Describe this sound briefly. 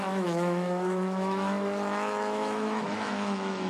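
Peugeot 106 Maxi Kit Car's four-cylinder rally engine revving hard, its pitch climbing and dropping again and again as it is driven through tight turns.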